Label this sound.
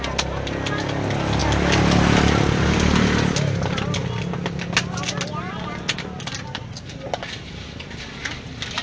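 motorcycle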